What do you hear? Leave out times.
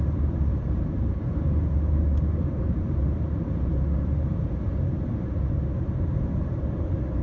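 Steady low rumble of tyre and engine noise inside a moving car's cabin.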